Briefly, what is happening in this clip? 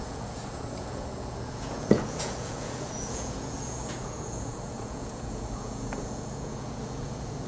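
Ultrasonic (sonic) cutter slicing through the plastic seam of a car tail light housing. It gives a steady, high-pitched whine over a low hum.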